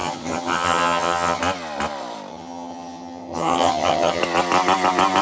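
Stihl 070 two-stroke chainsaw cutting a log, its engine pitch sagging and recovering under load. About two seconds in it falls back toward idle, and a second later it is revved hard in quick repeated blips of the throttle.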